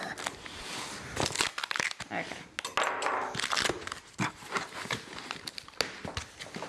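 A dull knife scraping and sawing through packing tape on a cardboard box. About two and a half seconds in comes a rasp as tape tears and the cardboard flaps are pulled open, followed by paper packing crinkling and rustling.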